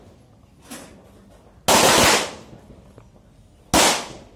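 Pistol shots fired on an outdoor range: a faint shot about a second in, then two loud shots about two seconds apart, each dying away briefly.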